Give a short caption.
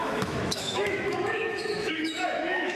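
Game sound on a basketball court: players' voices calling out over a basketball bouncing on the gym floor, in a large, reverberant gym.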